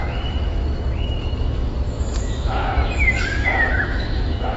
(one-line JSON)
{"title": "near small pond, Piramida, Maribor - walk for Diana and Actaeon", "date": "2013-06-21 06:35:00", "description": "deer, crows, summer solstice morning", "latitude": "46.57", "longitude": "15.65", "altitude": "336", "timezone": "Europe/Ljubljana"}